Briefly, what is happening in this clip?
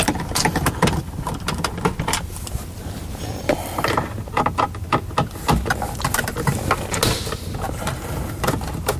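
Small clicks and scrapes of a nut driver with a Torx bit working the screws out of a plastic instrument-cluster bezel.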